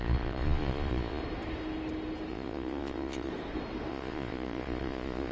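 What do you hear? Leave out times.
Airbus A319CJ's twin CFM56 turbofan engines running at low taxi thrust: a steady jet whine with a faint hum and a low, uneven rumble.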